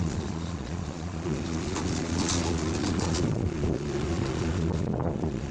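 Wind buffeting the microphone over the road noise of a moving vehicle, uneven and gusty, with a faint steady hum through the middle.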